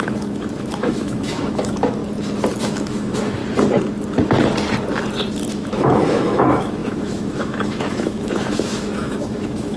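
Close-up eating of a honey barbecue chicken wing: quiet biting and chewing with scattered short smacks, the loudest two coming about six seconds in. A faint steady hum lies underneath.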